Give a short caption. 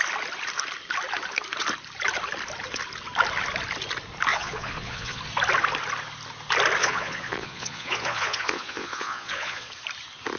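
Water splashing and sloshing around a belly boat in a string of short, irregular splashes.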